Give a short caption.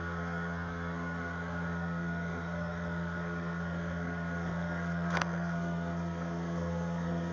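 A small boat's engine runs at a steady, unchanging speed, a constant hum over a haze of water and wind noise.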